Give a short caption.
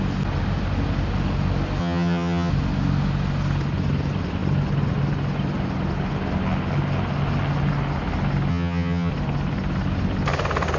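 AH-64D Apache attack helicopters running their rotors and twin turboshaft engines while taxiing and lifting off, a continuous rotor noise with a deep, steady low beat.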